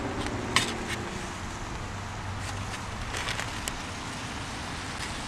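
Handling noises from a styrofoam takeout clamshell and a burger: a sharp click about half a second in, and a few softer clicks around three and a half seconds in as the burger is bitten. A low steady rumble of traffic runs underneath.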